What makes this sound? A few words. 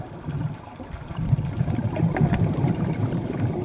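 scuba bubbles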